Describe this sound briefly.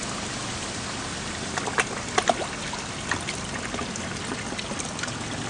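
Steady trickle of water pouring into a koi pond.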